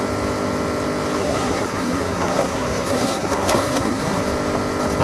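Steady electrical hum from aquarium equipment. A few sharp light clicks come over it in the second half.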